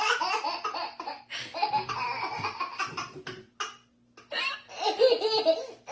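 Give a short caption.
Baby laughing in repeated high-pitched bouts.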